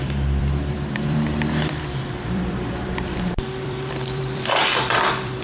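Light clinks and taps of a serving utensil against a glass baking dish and glass cup as set gelatin is cut and served, with a short scrape about five seconds in, over a steady low hum.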